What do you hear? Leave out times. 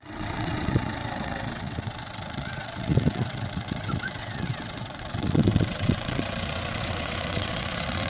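Farm tractor's diesel engine running steadily as it drags a leveller through wet clay.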